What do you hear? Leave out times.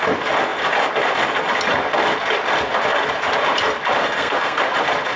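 Wet laundry tumbling in the turning drum of a Candy GrandO Simply-Fi front-loading washing machine, a steady rustling slosh with many small clicks.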